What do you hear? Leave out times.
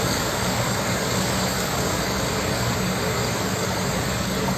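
Kobelco SK200 excavator's diesel engine running steadily as the machine drives on its tracks.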